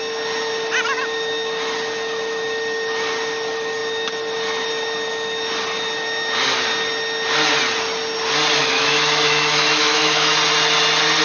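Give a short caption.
Airbus A320 ram air turbine test: a steady machine whine with hiss from the RAT and its hydraulic test rig.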